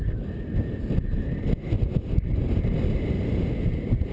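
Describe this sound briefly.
Airflow buffeting a GoPro's microphone during paraglider flight: a loud, gusty, low rushing noise, with a faint thin high tone held steadily throughout.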